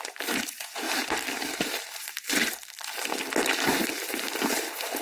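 Slime being squished and stretched by hand, an irregular sticky crackling with sharp little pops, the loudest about three and a half seconds in and again near the end.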